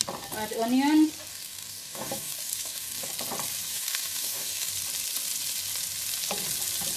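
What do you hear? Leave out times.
Chopped garlic sizzling in butter and oil in a stainless steel pan, stirred with a wooden spoon that knocks against the pan several times, each knock ringing briefly.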